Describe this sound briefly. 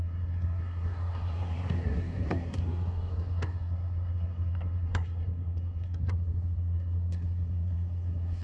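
A steady low vehicle engine hum with scattered knocks and thumps from bags of mulch being unloaded off a flatbed truck.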